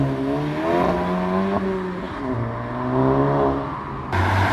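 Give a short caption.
VW Golf GTI Mk7 turbocharged 2.0-litre four-cylinder exhaust, revved again and again, the pitch rising and falling with each rev.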